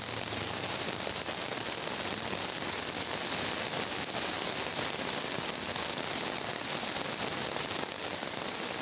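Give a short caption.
Heavy tropical rain pouring steadily, hissing and splashing on a paved street that is running with water.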